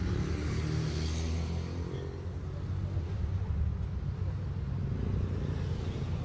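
Street traffic passing close by: motorcycle, car and minibus engines running with tyre noise, one vehicle swelling past about half a second in.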